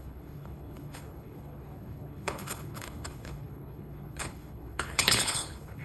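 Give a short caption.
A knife cutting and prying apart the fibrous layers of a coconut palm heart on a stone counter.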